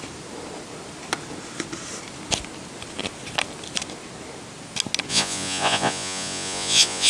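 About a dozen sharp clicks and taps at irregular intervals, several close together around the middle, over a faint steady hiss.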